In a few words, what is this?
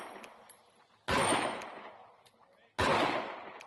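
gunshot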